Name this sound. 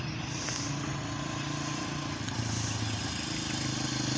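motorcycle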